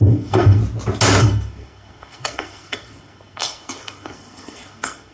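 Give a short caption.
A sheet of paper being handled and creased by hand as it is folded.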